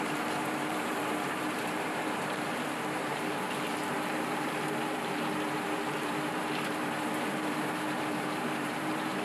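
Hot oil in a wok sizzling and bubbling hard as battered chicken pakoda pieces deep-fry, a steady frying hiss with a low hum underneath.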